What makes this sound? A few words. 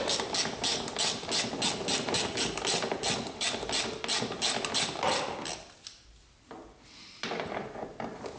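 ratchet wrench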